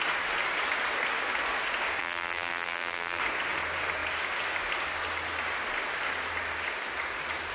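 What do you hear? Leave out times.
Audience applauding.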